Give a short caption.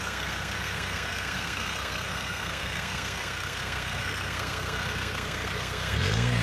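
Land Rover Defender 90's engine running steadily at low revs while the off-roader creeps over the muddy course.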